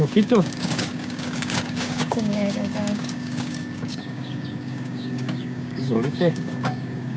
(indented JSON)
{
  "title": "maj, (Ice cream guy) Belgrade - Prodavacica sladoleda (Ice cream guy)",
  "date": "2011-06-15 14:09:00",
  "latitude": "44.83",
  "longitude": "20.45",
  "altitude": "71",
  "timezone": "Europe/Belgrade"
}